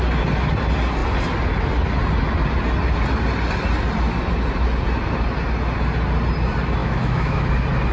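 Diesel locomotive's engine giving a steady low drone as it approaches slowly, hauling a train of coaches.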